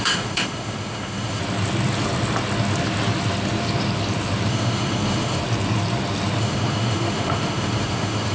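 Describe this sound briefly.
Mapo tofu sauce with ground meat sizzling steadily in a pan as tofu cubes are added and stirred with a spatula. A few sharp knocks of utensils against the pan.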